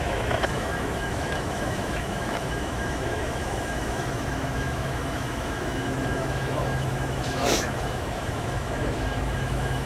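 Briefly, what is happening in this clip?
Idling EMD diesel-electric freight locomotives holding a steady low drone.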